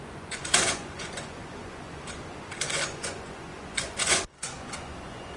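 Budgerigar pecking and tapping at a small hard-plastic mirror toy with its beak: quick clusters of sharp clicks, three bursts, the loudest about a second in, with a few single taps between.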